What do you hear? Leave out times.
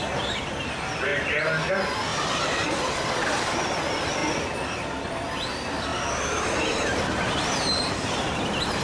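Radio-controlled off-road trucks racing on a dirt track, their motors whining and swooping up and down in pitch with the throttle, over a background of indistinct voices.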